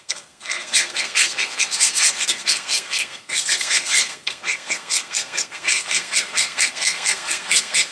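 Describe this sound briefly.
Stiff glue brush scrubbing back and forth through wood glue on a piece of cardboard.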